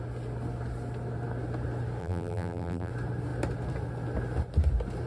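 Steady low hum of a yacht's onboard machinery, with a sharp click about three and a half seconds in and a few low thumps near the end.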